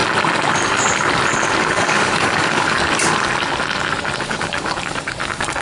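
Pot of cassava-leaf curry in coconut milk bubbling on the boil, a dense crackle of small pops that eases off over the last couple of seconds.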